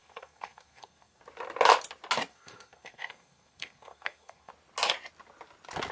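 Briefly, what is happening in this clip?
Small plier-type snips clicking as they cut plastic tie-downs holding a plastic toy in its packaging tray, with the tray and plastic wrap rattling and crinkling as the toy is handled. The sound is irregular sharp clicks, with a few short, louder rustles.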